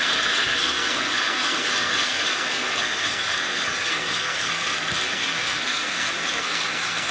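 N scale model train running along its track, a steady whir of its wheels and motor.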